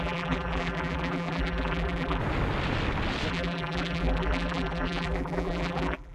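Heavy crackling wind noise on a helmet-mounted microphone while riding a two-wheeler at about 80–85 km/h, the wind coming in through the open helmet visor. It cuts off suddenly near the end.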